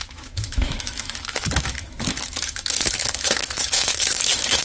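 Foil wrappers of Bowman Chrome trading card packs being torn open and crinkled by hand, a dense irregular crackling that gets louder about two and a half seconds in.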